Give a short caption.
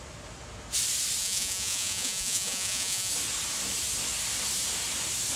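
Air-fed paint spray gun hissing as it sprays a coat of automotive paint. The hiss comes in long passes with short breaks where the trigger is let go, and ends with a few short bursts.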